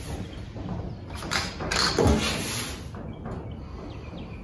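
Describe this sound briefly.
Handling noise of a toy plastic stethoscope rubbed and pressed against an SKS rifle: rustling scrapes in two spells.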